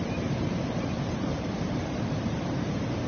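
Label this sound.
waterfall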